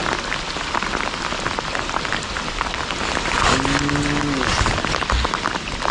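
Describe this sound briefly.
Steady rain falling, a continuous hiss dotted with many small raindrop ticks.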